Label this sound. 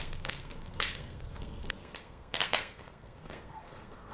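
wood fire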